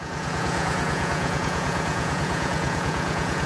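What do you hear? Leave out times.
Engine-driven rice milling machine running steadily: the engine's firing and the belt-driven huller and polisher with grain passing through.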